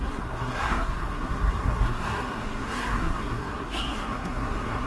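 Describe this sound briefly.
Car driving slowly through town streets, its engine and tyre noise heard from inside the cabin.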